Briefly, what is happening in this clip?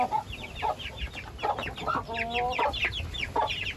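Indian game (Hint) chicks peeping steadily in quick, high, falling cheeps.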